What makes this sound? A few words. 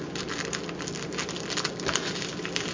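plastic wrapper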